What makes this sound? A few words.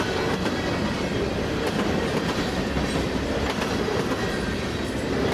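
freight train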